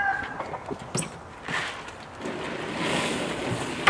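Grain poured from a plastic bucket into a wooden feeder box: a steady rustling hiss from about halfway in, with a sharp knock near the end. The tail of a rooster's crow fades out at the start.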